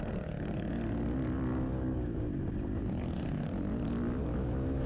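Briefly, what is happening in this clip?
Single-cylinder four-stroke engine of a Husqvarna FC350 motocross bike racing, its pitch climbing and dropping again and again with throttle and gear changes.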